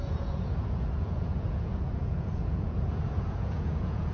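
Steady low rumble of a moving bus's engine and road noise, heard from inside the cabin.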